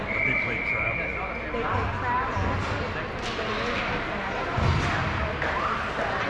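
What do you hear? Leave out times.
Echoing ice-rink din of indistinct voices from spectators and players during youth hockey play, with a few scattered sharp clacks of sticks and puck.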